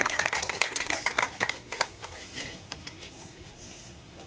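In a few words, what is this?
clapping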